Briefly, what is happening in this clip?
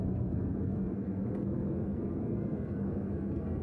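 Engine and tyre noise of a moving car: a steady low rumble with a steady hum.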